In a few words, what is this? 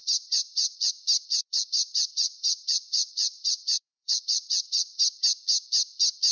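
falcon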